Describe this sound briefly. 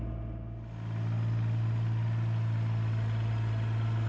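Ventrac compact tractor's engine running steadily at a constant speed while towing a dead garden tractor.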